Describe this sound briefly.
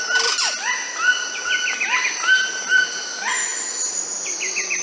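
Bird chorus: many short rising whistled calls and fast trills from several birds, over a steady high insect whine, with a few sharp clicks.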